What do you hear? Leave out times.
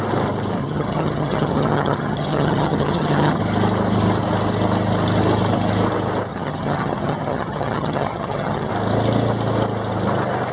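Engine of a motorized outrigger boat running.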